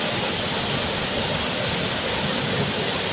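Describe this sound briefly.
Waterfall cascading over rocks, a steady, even rush of water with no break or change.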